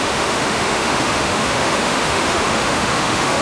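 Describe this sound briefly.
Steady rush of river rapids pouring over flat rock ledges, an even hiss of water.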